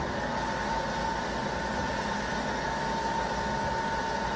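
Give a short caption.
Steady machine noise, an even drone with a constant high whine running through it.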